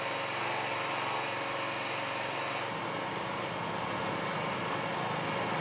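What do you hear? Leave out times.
Small petrol engine driving the hydraulic pump of a homemade log splitter, running steadily.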